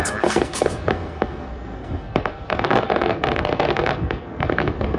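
A fireworks display: a quick, irregular run of bangs and crackling pops from bursting shells, thickest in the middle.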